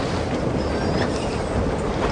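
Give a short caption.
Sea ambience: a steady wash of waves and wind, with scattered light clicks and knocks through it.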